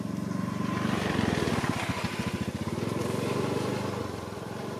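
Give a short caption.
A motor vehicle driving past.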